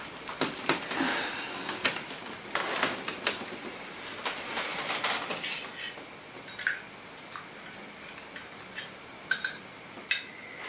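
Teaspoon stirring tea in a glass cup on a saucer, tapping and clinking against the glass in scattered light clicks, a few of them ringing briefly.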